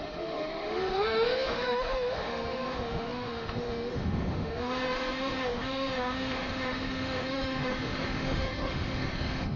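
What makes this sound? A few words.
racing buggy engine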